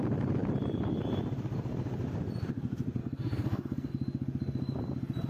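Royal Enfield Classic 350's single-cylinder engine and exhaust running with a steady, even beat as the bike rides along.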